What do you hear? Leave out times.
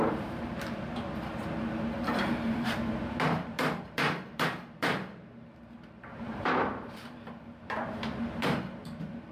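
A hammer knocking on metal paint cans: about a dozen sharp, irregular strikes.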